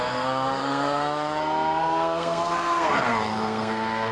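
A convertible sports car's engine revs under acceleration, its pitch climbing steadily for about three seconds. About three seconds in, the pitch drops sharply as the car comes past close by, and the engine then runs on at a steady, lower pitch.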